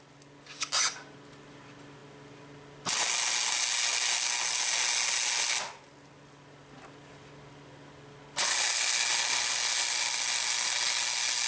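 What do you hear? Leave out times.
Arc welding on steel, tack-welding heat-exchanger pipes into a steel end plate.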